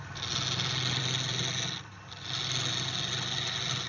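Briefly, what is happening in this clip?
Hand-held chisel cutting into a spinning wooden cylinder on a wood lathe.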